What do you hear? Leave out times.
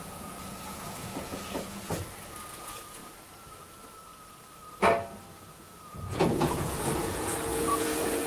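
KONE MonoSpace traction elevator ride.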